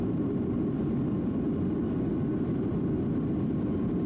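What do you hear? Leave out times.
Steady jet engine and airflow noise inside a Boeing 757's cabin, heard at a window seat over the wing as the airliner moves along the runway. A faint steady whine sits above a deep, even rush.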